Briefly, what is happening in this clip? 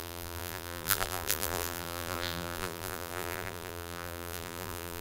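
A wild honeybee colony buzzing faintly in a steady hum.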